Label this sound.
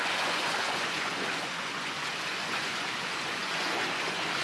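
waves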